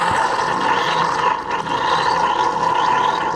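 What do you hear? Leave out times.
Keurig single-serve pod coffee maker brewing: its pump runs with a steady hum while coffee streams into a clay mug.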